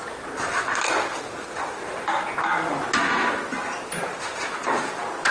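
About four sharp knocks and clatters, echoing off the tiled restroom, as plumbing equipment and fittings are handled around a toilet; the third knock is the loudest.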